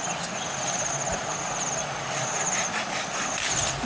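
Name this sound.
insect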